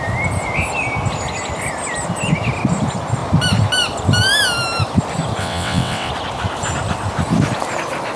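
Two dogs wrestling on grass: irregular soft thuds and scuffling from their bodies. There are thin high chirps in the first half, and a few short squeaky calls come about three and a half to four and a half seconds in.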